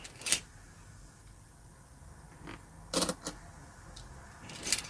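Mostly quiet, with a few short light clicks of euro coins clinking in a palmful of coins: one about half a second in, a quick pair a little after three seconds, and a faint one near the end.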